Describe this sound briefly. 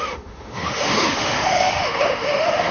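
RC off-road truck's electric motor and gears whining in bursts of throttle as it pushes through deep snow, the pitch rising and falling with speed and dropping away in several short pauses.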